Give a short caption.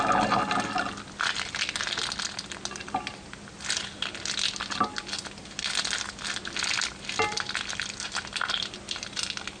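Clear plastic piping bag crinkling in the hand as it is squeezed and worked in a glass dish of runny slime mixture, with wet sounds from the liquid. It comes as a string of irregular crackly bursts and clicks.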